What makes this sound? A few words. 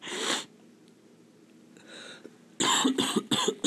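cough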